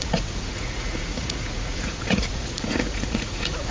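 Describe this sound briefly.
Scattered small wet clicks and squelches from hands working inside a whitetail buck's opened body cavity during field dressing.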